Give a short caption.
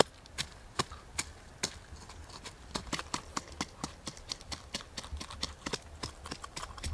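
A blade cutting into and scooping out the flesh of a pineapple.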